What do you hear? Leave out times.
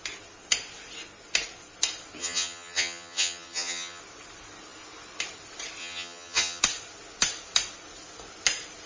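Metal spoon stirring ground beef in a stainless steel pan, with irregular sharp clinks and scrapes against the pan over a steady sizzle of the mince frying in oil.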